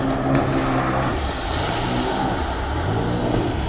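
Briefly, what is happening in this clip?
Jet ski engines running out on the water, a steady drone whose pitch rises and falls again and again as the riders throttle up and back off through their turns.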